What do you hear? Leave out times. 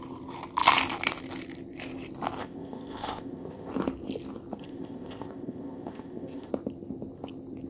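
Bites into a giant rolled Taki-style tortilla chip.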